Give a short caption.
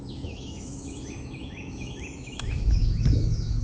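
Northern parula singing: two songs, each a fast run of short high notes.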